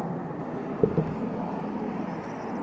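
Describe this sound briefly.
Jet aircraft flying overhead.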